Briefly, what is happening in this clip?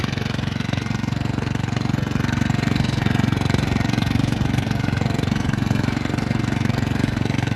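Husqvarna riding mower's engine running steadily as the mower drives.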